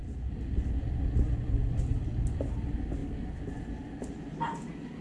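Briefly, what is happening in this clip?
Street ambience in a narrow alley.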